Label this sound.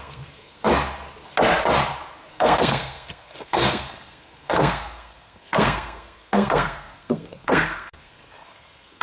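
wood chopping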